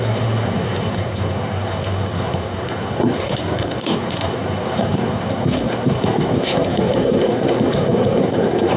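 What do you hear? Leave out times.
Hand screwdriver driving small screws into steel hinges on aluminium plates: scattered light metal clicks and taps as the screws are set and turned, some in quick clusters, with a soft scraping in between.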